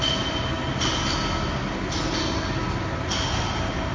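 Steady hum of a hydraulic press brake's running pump, with sharp metallic rings about once a second, each ringing on briefly.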